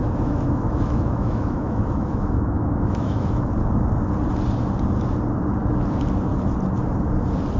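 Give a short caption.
Old Town ePDL kayak's electric drive motor running, a steady low rumble with a faint hum.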